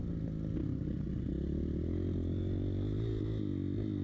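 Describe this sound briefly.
Kawasaki KLX150 dirt bike's single-cylinder four-stroke engine under way on a motocross track. Its pitch rises and falls over and over as the rider works the throttle and gears through the hills and turns.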